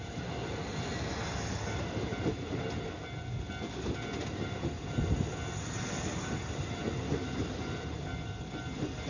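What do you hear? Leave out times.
Kintetsu 1233-series and 8400-series electric train passing close by, with a few sharp wheel knocks, while a level-crossing alarm rings steadily.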